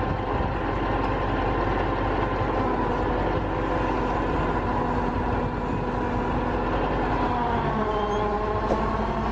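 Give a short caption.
Truck-mounted mobile crane's diesel engine running steadily under load as it lifts.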